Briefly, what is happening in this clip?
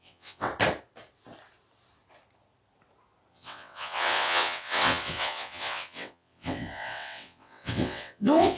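Plastic crinkling and rustling as a diamond painting canvas with its plastic covering and bag of drill packets is handled: a few faint clicks.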